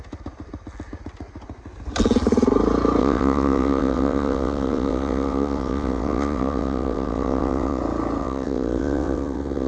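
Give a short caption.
Kawasaki dirt bike engine.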